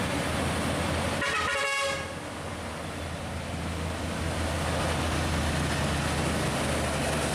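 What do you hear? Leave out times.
Road traffic running past.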